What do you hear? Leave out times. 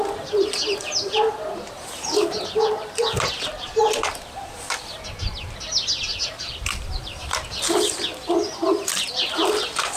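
Pruning shears cutting peach branches.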